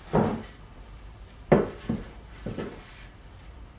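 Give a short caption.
Wooden slats knocked and set down on a wooden workbench.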